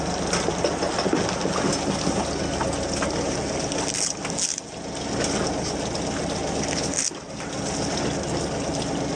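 Small fishing boat's engine running steadily with water rushing and splashing along the hull; the sound dips briefly twice, about halfway through and again a few seconds later.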